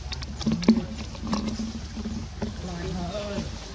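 Indistinct human voices talking, with a few sharp clicks; the loudest click comes just under a second in.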